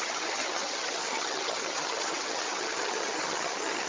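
Shallow stream water rushing steadily, an even hiss with no distinct splashes.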